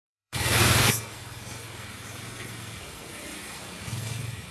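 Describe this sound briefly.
Yamaha Jupiter Z's single-cylinder four-stroke engine running.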